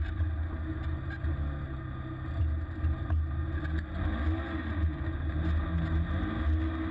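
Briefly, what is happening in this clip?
Small vehicle engine running loud, its pitch rising and falling over and over as the throttle is worked, over a heavy low rumble.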